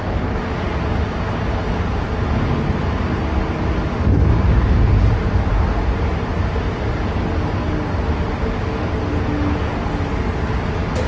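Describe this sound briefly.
A mobile crane's engine runs steadily with a low rumble while the crane stands by for a lift.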